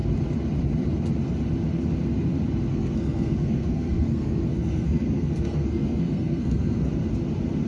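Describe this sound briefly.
Steady low rumble of a Boeing 737-800's jet engines at taxi power, heard inside the passenger cabin, with an even hum running through it.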